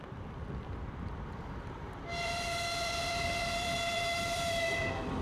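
2TE116 twin-section diesel locomotive approaching with its diesel engines running, then one long horn blast on a single steady pitch starting suddenly about two seconds in and lasting nearly three seconds before it cuts off.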